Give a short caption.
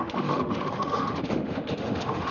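Indian Scout Bobber's V-twin engine pulling hard as the motorcycle accelerates.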